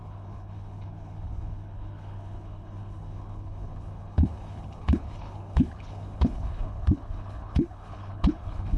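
Catfish kvok (Perm kvok) struck into the water seven times in a steady rhythm, about one and a half strokes a second, starting about halfway in; each stroke is a sharp smack with a deep hollow gulp. This is the call sound meant to draw catfish up to the bait.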